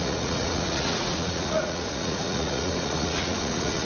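Steady steel-foundry machinery noise: a constant low hum under an even rushing hiss.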